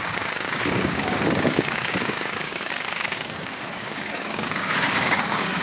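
Riding a surface ski drag lift: a steady, rough rattling and scraping noise from the moving lift, which grows louder about half a second in and again near the end.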